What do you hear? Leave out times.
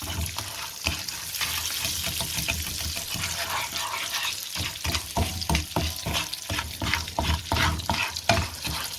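Butter and sugar sizzling and crackling in a frying pan while a wooden spoon stirs and taps against the pan.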